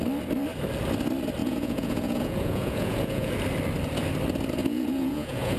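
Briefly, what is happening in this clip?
Enduro dirt bike engine revving up and down with the throttle while ridden hard along a rough trail, heard close up from the rider's camera over a constant rush of wind. A few knocks from the bumps are heard.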